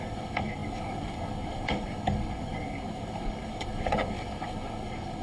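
A screwdriver working against the wheel cylinder and shoes of a drum brake, making a handful of sharp clicks and knocks. The loudest comes about one and a half seconds in.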